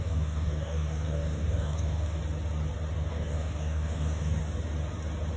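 Steady low mechanical hum of a running motor, even throughout.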